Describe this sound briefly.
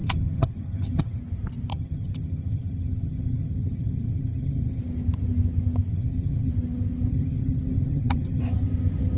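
CSX freight train's diesel locomotive horn sounding a long blast, a short one and another long blast.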